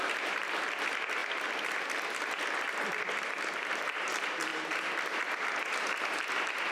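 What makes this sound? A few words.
applause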